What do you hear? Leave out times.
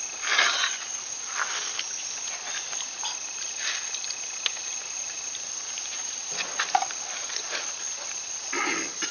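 Steady, high-pitched insect chorus: a continuous shrill trill that holds at one pitch throughout, with a few faint mumbles from people now and then.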